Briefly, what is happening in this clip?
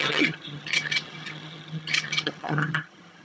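Industrial sewing machine stitching a purse panel in short runs.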